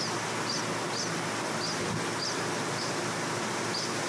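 A small bird chirping repeatedly, short high chirps about every half second, over a steady hiss of wind. A soft low thump about two seconds in.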